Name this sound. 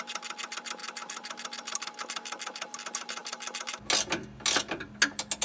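ratchet wrench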